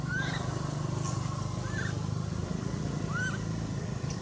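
Three short, arched high chirps from an animal, about a second and a half apart, over a steady low hum, with a brief hissy burst near the end.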